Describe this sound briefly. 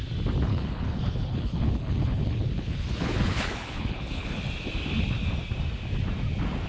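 Wind buffeting an action camera's microphone in a steady low rumble, with small waves washing on a sand beach beneath it.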